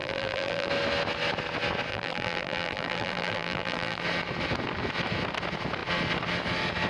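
Small Yamaha outboard motor running at speed, driving an inflatable dinghy: a steady engine drone mixed with wind buffeting the microphone.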